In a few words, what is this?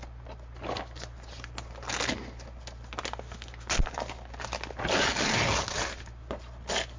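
wrapping paper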